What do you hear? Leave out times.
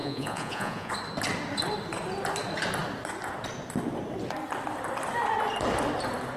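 Table tennis ball being struck back and forth, sharp clicks of ball on bats and table with the occasional deeper thud.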